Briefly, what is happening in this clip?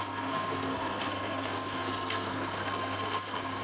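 Pillar drill press running steadily with a constant motor hum while drilling holes in a metal workpiece held in its vise.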